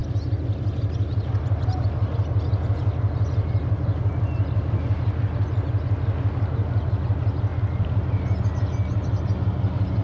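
A boat engine's low, steady throb with an even, rapid pulse of about four beats a second, while small birds chirp.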